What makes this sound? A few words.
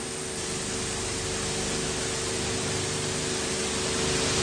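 tape hiss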